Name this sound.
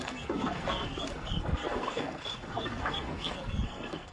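bird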